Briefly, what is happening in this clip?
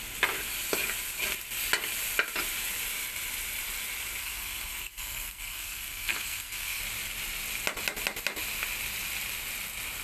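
Pork, tomatoes and onions sizzling in oil in a wok, stirred with a metal spatula that scrapes the pan and knocks against it now and then in sharp clicks.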